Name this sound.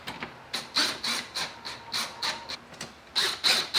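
cordless drill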